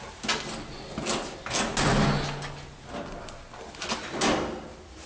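A door being handled: small clicks and rattles, a loud bang about two seconds in that leaves a short low ringing hum, and another knock near the end.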